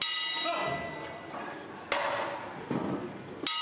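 Boxing ring bell struck twice, about three and a half seconds apart, each strike ringing on with several high tones that fade, marking a round break. Between the strikes there are voices in the hall and a loud noisy burst about two seconds in.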